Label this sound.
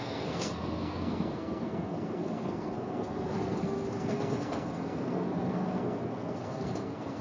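bus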